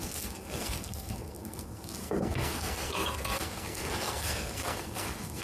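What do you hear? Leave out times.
Hand in a thin plastic glove tossing chopped garlic chives and green onions with chili powder and rice paste in a stainless steel bowl.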